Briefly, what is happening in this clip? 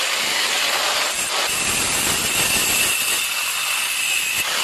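Handheld angle grinder cutting through countertop tile: a steady high whine with a grinding hiss, the grinding growing heavier and lighter in stretches as the blade is pushed along the cut.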